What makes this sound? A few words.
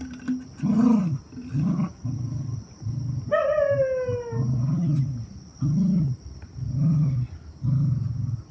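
dog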